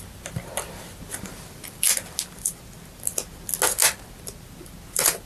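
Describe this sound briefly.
Hands pressing strapping tape down and turning a model rocket body tube on a cutting mat: faint, irregular sharp clicks and short rustles of tape and handling.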